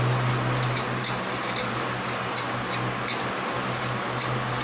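Handheld wire-mesh sieve being shaken and tapped over a stainless steel bowl to sift baking powder: a run of light, irregular ticks, about two a second, over a steady low hum.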